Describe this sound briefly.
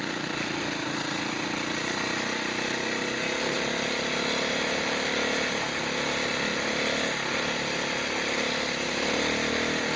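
Off-road motorcycle engine running under load on a rough dirt track, its revs climbing and dropping.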